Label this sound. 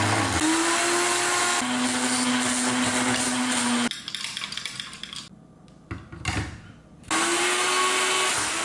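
blender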